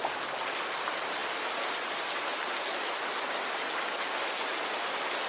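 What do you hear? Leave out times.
Steady rain falling, a recorded rain ambience track, with faint scattered drop ticks.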